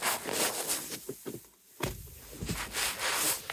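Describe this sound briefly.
Handling noise: jacket fabric rubbing and scraping against the phone's microphone as someone climbs into a car seat.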